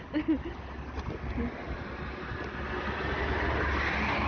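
A vehicle passing on the road: a rushing whoosh that swells and peaks near the end, over a low wind rumble on the microphone.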